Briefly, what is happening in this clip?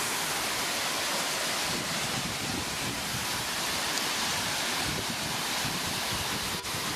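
Steady rushing roar of the Kayoufeng Waterfall close by, with wind buffeting the microphone in uneven gusts.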